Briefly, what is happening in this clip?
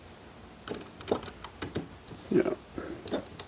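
Small metal clicks and taps of screws and a screwdriver being handled and worked on a metal robot-arm plate.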